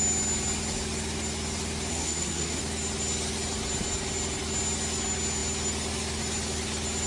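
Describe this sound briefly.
SPT299 spider crane's engine running steadily while its hydraulics extend the boom.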